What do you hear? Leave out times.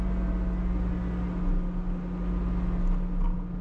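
Off-road vehicle's engine running at a steady drone, its pitch easing slightly lower, with a rough low rumble and a few brief knocks.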